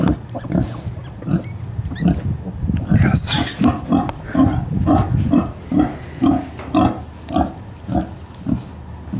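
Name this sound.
pig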